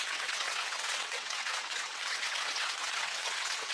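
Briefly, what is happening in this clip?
Rain pattering steadily on tent fabric, with handling noises over it.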